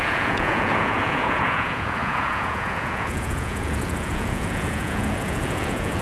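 Airbus A350 Rolls-Royce Trent XWB engines running at taxi power: a steady rumble with a broad hiss. About three seconds in, the sound changes to a lower rumble with a fast, high ticking, from an aircraft tow tractor pulling an unpainted A350.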